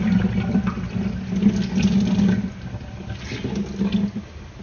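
Water running from a kitchen tap as a cloth is soaked under it, easing off about two and a half seconds in.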